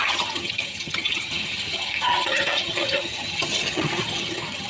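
Potato wedges frying in oil in a metal kadai: a steady sizzle, with a spatula scraping and knocking on the pan as the nearly done wedges are turned, the loudest knock a little past halfway.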